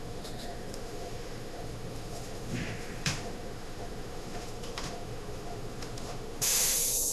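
Compressed air hissing from a dental delivery unit's air line in one loud blast of about a second near the end, over a steady low hum. Two faint short beeps sound about half a second in.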